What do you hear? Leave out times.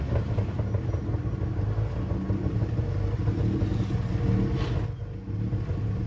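Tuk-tuk engine running close by, its pitch rising and falling as it revs through traffic.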